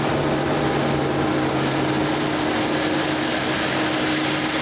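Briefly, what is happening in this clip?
Steady mechanical hum of a Nexat combine harvester running while harvesting wheat.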